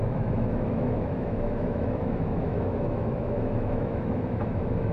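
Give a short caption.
Combine harvester running under load while harvesting corn, heard from inside the cab: a steady machinery drone with a constant hum and no change in pace.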